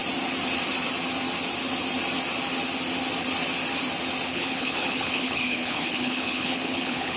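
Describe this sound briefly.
Horizontal band sawmill running with its band blade cutting lengthwise through a neem log.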